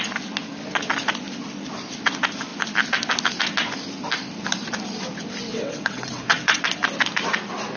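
Plastic spoon stirring a thick paste in a glass bowl: irregular clicks and taps of the spoon against the glass, over a low steady hum.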